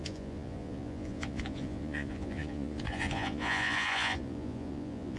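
Small camera handled and set down on a hard floor: a single sharp knock about three seconds in, then a short scraping rustle. A steady low hum runs underneath.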